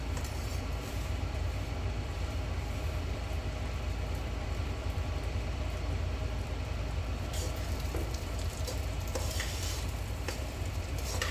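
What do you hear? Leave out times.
Kitchen chimney extractor fan running with a steady hum.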